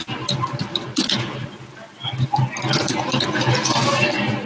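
Irregular clicks and taps of typing on a computer keyboard, a few scattered keystrokes at first, then a denser run of typing in the second half.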